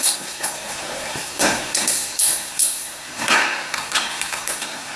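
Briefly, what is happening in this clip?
Socket ratchet and metal tools clicking and clinking in irregular bursts, some in quick runs, as a 10 mm bolt is backed out of the radiator assembly.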